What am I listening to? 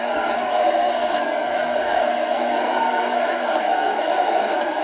Sound effects > Vehicles
tram driving by6
field-recording, track, traffic, tram